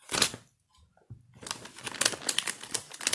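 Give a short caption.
Scissors cutting open a plastic pouch of cat treats with a few sharp snips and a short rip.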